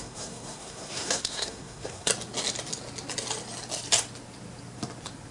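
Goodie bag being opened by hand: faint, irregular crinkles and small clicks of packaging being handled, over a low steady hum.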